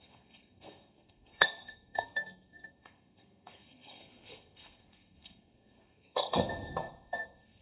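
Hard decorative pieces clinking and knocking together as they are handled and set down. There is a sharp clink with a short ringing note about one and a half seconds in, then a few lighter clinks. Near the end comes a longer clatter of several knocks and clinks.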